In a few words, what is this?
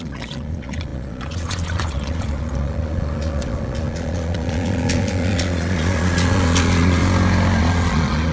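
engine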